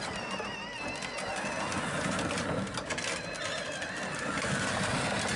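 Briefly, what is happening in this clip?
Peg Perego Gaucho ride-on jeep driving under remote control: its original 12 V electric motors and gearboxes whine, rising and falling in pitch, while its hard plastic wheels rumble over paving stones.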